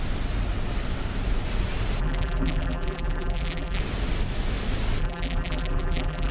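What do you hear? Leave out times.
Steady rushing noise of wind buffeting the microphone, loudest in the low end, with no distinct events.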